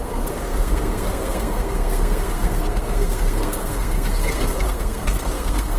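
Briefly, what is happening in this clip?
Belarus MTZ 95.5 tractor's diesel engine running, heard from inside the cab.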